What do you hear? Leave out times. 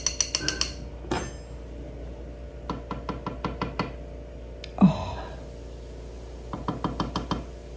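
Runs of quick, light clicks and taps from a makeup powder-pressing mould being worked apart and a freshly pressed powder pan being lifted out of it.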